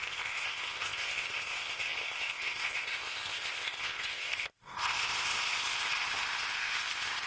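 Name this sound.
toy motor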